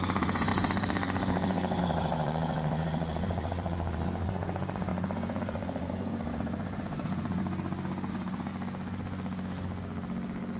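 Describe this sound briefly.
John Deere 8530's six-cylinder diesel engine running at full load as the tractor pulls a weight-transfer sled in a tractor pull.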